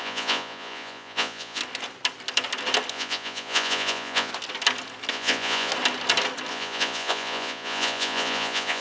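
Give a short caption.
Torrential thunderstorm rain: a dense hiss studded with many sharp, close drop impacts.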